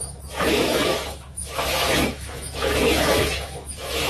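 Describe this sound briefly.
Hand-milking a cow.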